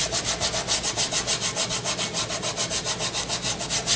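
Fingertips rubbing quickly back and forth over microfine glitter stuck on double-sided adhesive tape on a card panel, in a fast, even scrubbing rhythm. This is the glitter being burnished into the tape by hand.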